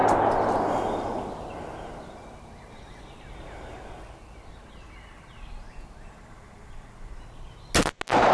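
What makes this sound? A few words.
rifle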